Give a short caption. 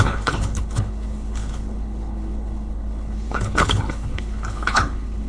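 Dishwasher top rack being slid onto its metal rails.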